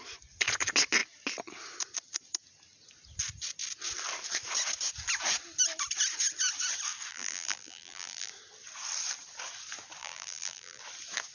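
Grass rustling and crackling with footsteps as a puppy moves through it, and a short puppy squeak about five and a half seconds in.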